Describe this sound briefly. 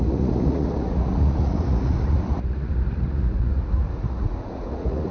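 Ocean surf washing in over the beach, with wind rumbling on the microphone.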